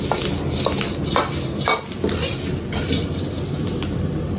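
Metal ladle clanking and scraping against a stainless steel wok while a stir-fry of long beans is tossed, with four sharp clanks about half a second apart in the first two seconds and lighter scrapes after.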